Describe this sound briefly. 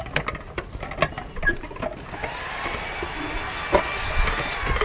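A row of metal Buddhist prayer wheels being spun by hand one after another.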